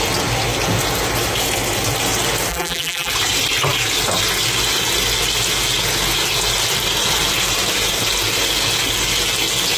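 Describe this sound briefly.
Kitchen tap running steadily into a sink while a cup is washed by hand, with a few short knocks.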